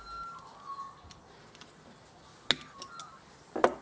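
Side cutters snipping through a coil of steel coat-hanger wire to cut off chainmail rings: a sharp snap a little under three seconds in, a few faint clicks, then another snap near the end.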